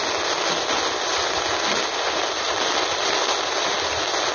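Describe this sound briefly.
Electric gold sparkler on a bamboo stick burning, giving off a steady fizzing crackle of sparks.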